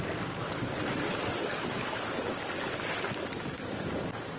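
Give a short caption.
Wind on the microphone over a steady background hiss.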